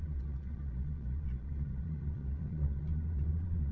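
Low, steady rumble of a 2012 Mitsubishi Lancer GT-A with its 2-litre four-cylinder engine and CVT, heard inside the cabin while the car drives at low speed, growing a little louder.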